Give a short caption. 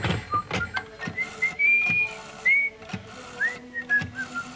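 A person whistling a tune in short, gliding notes, over clicks and knocks as a telephone handset is lifted and the phone is dialled.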